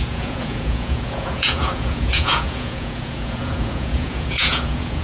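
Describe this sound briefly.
Nail clippers cutting a small dog's toenails: sharp snipping clicks at irregular intervals, some in quick pairs.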